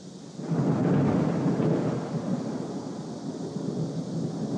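Thunder: a sudden loud clap about half a second in, then a long low rumble that slowly fades.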